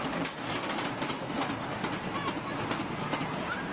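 Ride cars running on rails, a steady rapid clatter of wheels over track joints.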